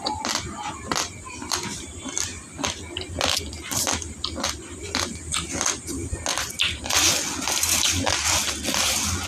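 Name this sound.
raw rice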